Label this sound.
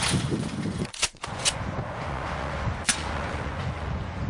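gunshot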